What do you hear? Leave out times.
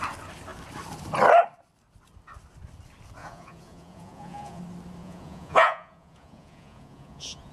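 Dogs barking in play.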